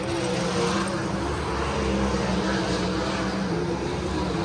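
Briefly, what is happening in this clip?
Several sprint car V8 engines racing on the dirt track, heard as a loud, continuous din whose pitch keeps rising and falling as the cars go on and off the throttle.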